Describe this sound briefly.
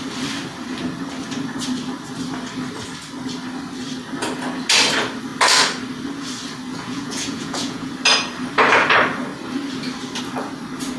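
Steel kitchen pots, lids and utensils clinking and clattering as they are handled at a gas stove: about seven separate knocks.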